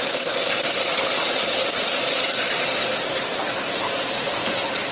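Maytag Neptune front-load washer filling through its cold water and bleach inlet valve, water rushing into the dispenser with a steady hiss and a faint hum. This is step one of the washer's quick service test cycle, the cold water and bleach fill. The sound eases slightly about three seconds in.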